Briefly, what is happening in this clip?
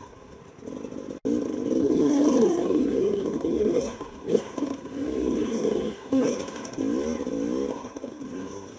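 Beta 300RR single-cylinder two-stroke enduro bike's engine revving up and down over and over as it is ridden, the throttle constantly opened and closed.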